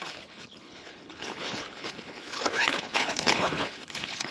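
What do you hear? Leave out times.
Broccoli being harvested by hand: leaves rustling and stems crackling and snapping as heads are cut with a knife. The sound comes in irregular crackly bursts.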